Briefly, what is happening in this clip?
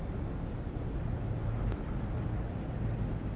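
City street ambience: a steady, low rumble of road traffic.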